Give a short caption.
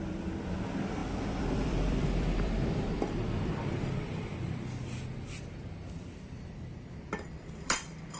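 A motor vehicle's engine passing by, its sound rising and fading, and again more softly a little later.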